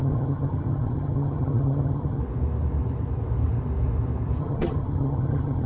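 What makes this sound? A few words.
background hum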